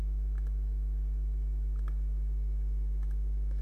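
Steady low electrical hum, a mains-type buzz in the recording, with a few faint mouse clicks over it.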